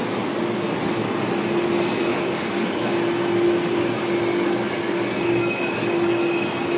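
Sydney Trains OSCAR (H-set) electric multiple unit pulling into a station platform, its cars rolling past with a steady noise of wheels on rail and a steady high electrical whine from its traction equipment.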